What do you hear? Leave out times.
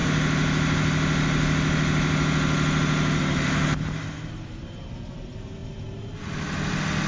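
Heavy diesel farm machinery running close by.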